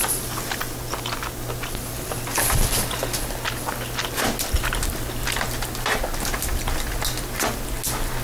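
Cooked king crab leg shell being cracked and peeled apart by hand: scattered crackles and sharp clicks, with a louder crack about two and a half seconds in, mixed with mouth sounds of chewing crab meat.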